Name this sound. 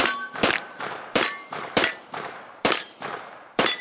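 pistol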